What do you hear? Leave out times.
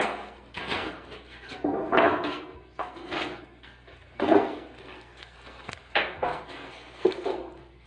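Corrugated metal roofing sheet being lifted, shifted and pulled aside by hand, rattling and scraping in a run of loud irregular bursts.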